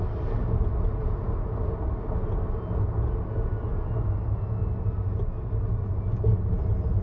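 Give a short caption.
Steady low road rumble of a Tesla Model 3 Performance on the move: tyre and wind noise from an electric car with no engine note. A faint high whine glides down in pitch now and then.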